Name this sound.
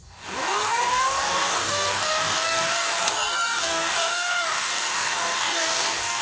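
chainsaw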